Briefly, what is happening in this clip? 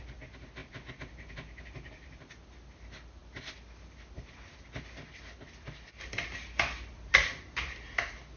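Freshly activated slime being stirred with a spatula in a glass bowl: fast, faint wet scraping and squishing.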